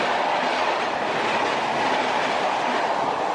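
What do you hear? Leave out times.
Express passenger train passing at speed: a loud rush of noise with the wheels clattering rapidly over the rail joints.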